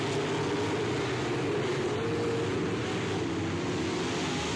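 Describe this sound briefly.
A pack of dirt-track modified race cars running at full throttle: many engines at once, their pitches wavering and overlapping.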